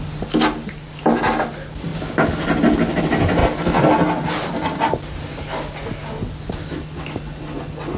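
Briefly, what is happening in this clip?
Paper and a pen handled on a wooden table: scattered rustling, scraping and a few sharp knocks, over a steady low electrical hum.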